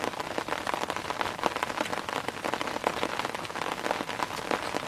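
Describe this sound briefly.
Steady patter of rain, a dense haze of fine drop ticks.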